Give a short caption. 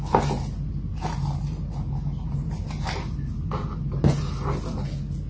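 Tissue paper rustling and light taps and knocks on a tabletop as pieces are pressed inside a cardboard toilet roll tube, over a steady low hum.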